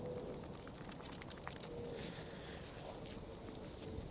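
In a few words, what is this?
metal jingle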